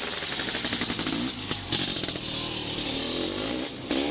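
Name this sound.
vehicle engine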